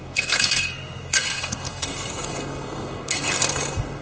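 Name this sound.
hoe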